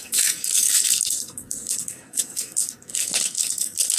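Wrapper of a Chocolate Kimberley mallow cake being torn and pulled open by hand, crinkling in many irregular sharp crackles.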